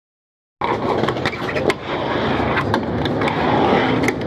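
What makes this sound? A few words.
fingerboard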